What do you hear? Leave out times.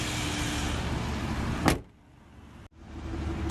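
Aston Martin Virage's 5.9-litre V12 idling steadily.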